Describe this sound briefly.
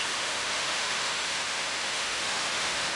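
Heavy rain falling steadily.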